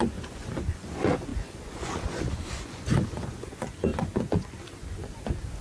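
Irregular knocks and light clatter of gear being handled in a small boat, the loudest about a second in and several close together near the end.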